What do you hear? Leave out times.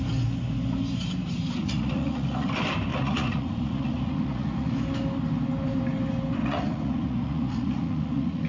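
JCB 220 crawler excavator's diesel engine running steadily under working load.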